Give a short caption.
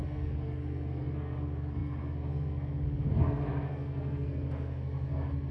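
Pilatus PC-12 NG's single PT6A turboprop and propeller droning steadily as it climbs out after takeoff, a low hum with steady tones.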